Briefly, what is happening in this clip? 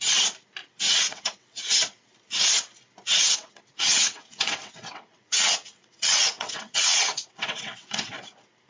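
Ganzo folding knife, freshly sharpened, slicing through a sheet of paper stroke after stroke.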